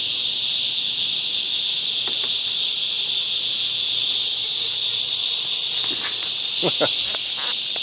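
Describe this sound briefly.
Steady high-pitched trilling of an evening insect chorus, likely crickets.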